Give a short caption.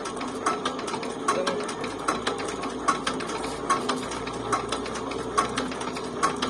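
Single-cylinder diesel engine of a two-wheel tractor running steadily at idle.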